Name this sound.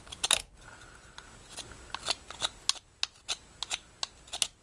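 wood handling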